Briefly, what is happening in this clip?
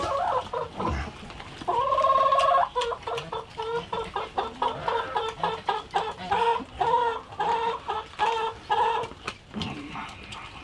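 Chickens clucking and cackling.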